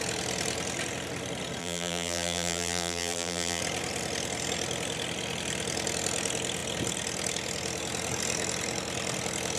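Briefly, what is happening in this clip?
Vintage farm tractor engines idling steadily, a continuous low running sound without breaks.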